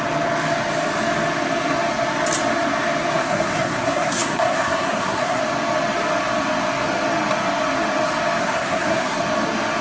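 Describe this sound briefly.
Steady hum with a high, steady tone running through it: the background noise of a hospital intensive-care room with its equipment running.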